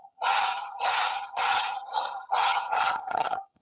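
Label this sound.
microphone noise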